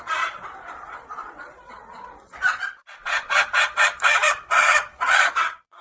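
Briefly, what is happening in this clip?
Domestic chickens calling.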